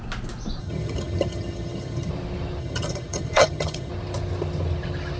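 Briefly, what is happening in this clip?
Wire cutters snipping through electrical wires.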